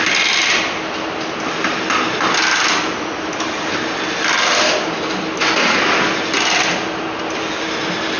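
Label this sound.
electric screwdriver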